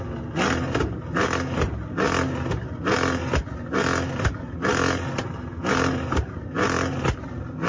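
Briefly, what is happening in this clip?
Cammed LS V8 with a loud exhaust is revved and let off.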